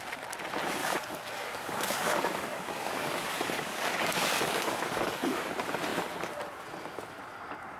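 Rustling, crackling movement noise with scattered clicks, loudest midway and dying down near the end.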